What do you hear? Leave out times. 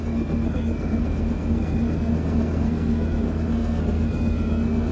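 Helicopter engine and main rotor running, a loud steady drone with a low hum.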